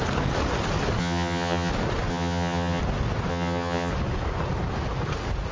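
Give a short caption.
Rockslide.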